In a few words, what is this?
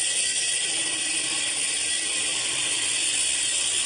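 power saw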